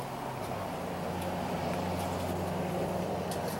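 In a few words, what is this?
vehicle engine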